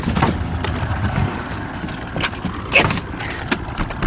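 Scuffle between a goose and a dog in a boat: repeated knocks and thumps with rough handling noise on the phone, and one short high cry about three seconds in.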